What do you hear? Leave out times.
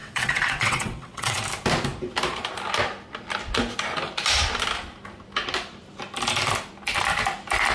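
Typing in short bursts on a Zeos keyboard with NMB clicky black Space Invaders switches, a rapid run of crisp key clicks.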